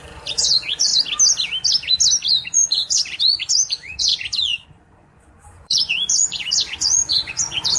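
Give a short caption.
White-rumped seedeater (grey singing finch) singing.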